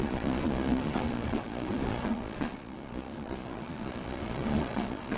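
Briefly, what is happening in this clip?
Trenitalia Intercity passenger coaches rolling past, the wheels clacking irregularly over rail joints above a steady low rumble and hum.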